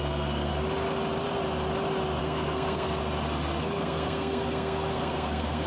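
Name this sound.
diesel engine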